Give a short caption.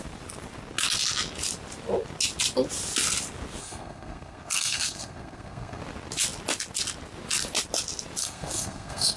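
A cat playing among its toys: faint, irregular scratchy rustles and sharp clicks.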